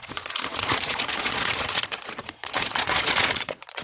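Large plastic bag crinkling and rustling as it is handled and opened, a dense crackle that breaks off briefly near the end.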